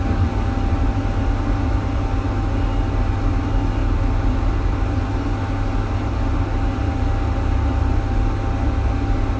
slomškov trg, Maribor, Slovenia - Maribor2012 landmark: cona c